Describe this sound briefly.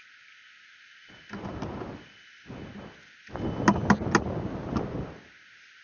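A siding plank being handled and set against the wall.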